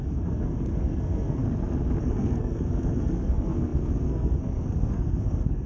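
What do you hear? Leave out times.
Ice boat running at speed: its runners rumble and scrape over the lake ice, mixed with wind buffeting the boat-mounted microphone.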